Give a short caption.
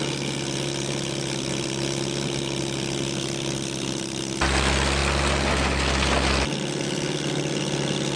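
Fiat 352C Montagna crawler tractor's four-cylinder engine running steadily while the tractor works a rear rotary tiller through dry soil. The tone jumps abruptly several times.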